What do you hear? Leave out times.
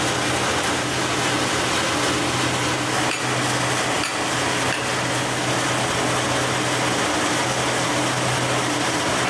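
Sawmill machinery running steadily, a constant hum under a loud, even hiss, with a few scattered metallic knocks.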